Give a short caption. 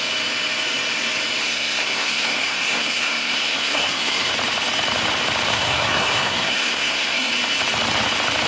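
Shop vacuum running steadily with a high whine, its suction drawing air through a Lego vacuum engine.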